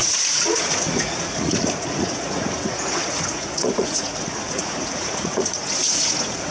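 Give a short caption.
Water splashing and sloshing, with a few short knocks: live mackerel thrashing in a cool box of seawater aboard a boat.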